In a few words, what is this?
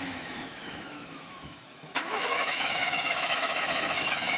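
truck engine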